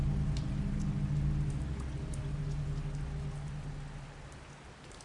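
Rain falling, with scattered drops ticking, over a low steady drone. The sound fades down about four seconds in and swells back up right at the end.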